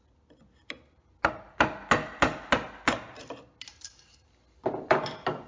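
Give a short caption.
Wooden mallet striking a bench chisel, chopping waste out of a notch in black walnut.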